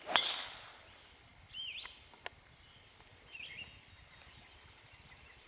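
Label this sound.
golf club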